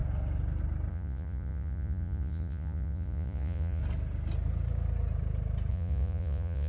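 Kubota 3218 tractor's diesel engine running steadily under load while it pulls a five-disc plough through dry field soil. A few light clicks sound over a deep, even rumble, and a faint steady whine comes in during the last few seconds.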